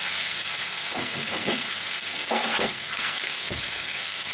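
Rice, tomato and seafood for paella frying in a frying pan: a steady sizzle, with a few short scrapes of a wooden spatula in the pan.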